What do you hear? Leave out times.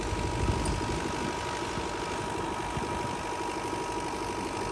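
New Holland tractor's diesel engine running steadily as it drives a tubewell pump through its PTO shaft, with the 14-inch delivery pipe gushing water into the channel. A steady high whine sits over the engine.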